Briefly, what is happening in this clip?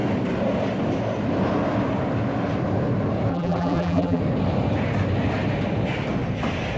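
Freight train of tank wagons rolling close past behind a Czech class 742 diesel locomotive.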